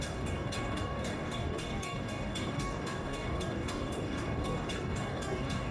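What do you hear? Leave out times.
Freight train of container wagons rolling steadily past, with the level crossing's warning bell ringing continuously in evenly repeated strikes over the train noise.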